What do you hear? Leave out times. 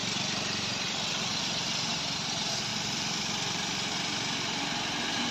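Engines of slow-moving traffic running and passing by.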